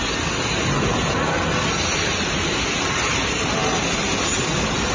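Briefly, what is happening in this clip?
Steady noise of workshop machinery running.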